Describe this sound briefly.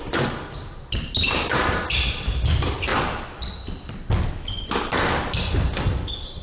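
Squash rally.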